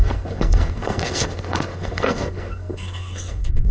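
Footsteps on a hard floor: a run of separate knocks over the first two seconds or so, then a rustle and a louder thump near the end.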